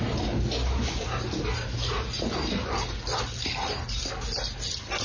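A dog whimpering, with short sharp clicks and scuffs that come thicker toward the end.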